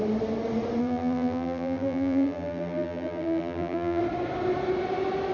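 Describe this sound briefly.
Moscow metro train pulling out of a station.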